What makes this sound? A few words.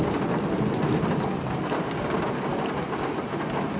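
thunderstorm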